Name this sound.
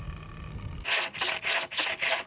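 hand saw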